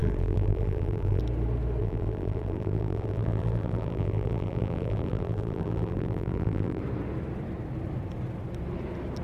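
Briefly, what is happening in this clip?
Steady low engine and road rumble heard inside a moving coach bus, with road noise from the slushy, snowy highway.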